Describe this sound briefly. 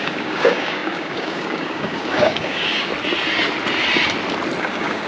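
Steady running water, as from a small stream, with scattered sharp clicks and knocks.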